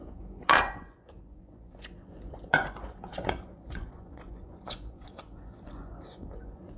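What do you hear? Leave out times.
A person eating close to the microphone: chewing and biting rice and fried fish with wet mouth clicks and many small crunches.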